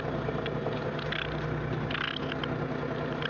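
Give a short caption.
Small fishing boat's engine and net hauler running steadily while a trammel net is hauled aboard, with scattered sharp clicks and knocks from the net and its catch coming over the hauler.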